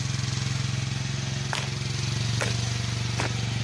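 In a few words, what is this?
engine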